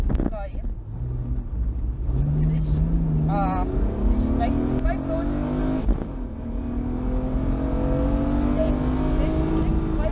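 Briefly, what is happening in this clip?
Interior sound of a BMW rally car at full speed on a tarmac stage: the engine revs hard and climbs in pitch through the gears, dropping at each shift or lift.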